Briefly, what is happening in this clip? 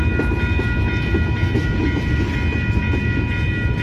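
Canadian Pacific freight cars rolling past a level crossing: a steady rumble and clatter of steel wheels on the rails.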